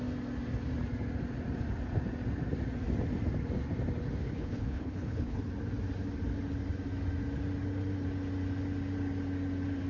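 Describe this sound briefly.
Bass boat's outboard motor running steadily at speed across a lake.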